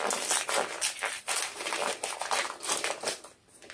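Plastic packaging crinkling as a wrapped parts bag is handled, in a run of quick crackles that stops about three and a half seconds in.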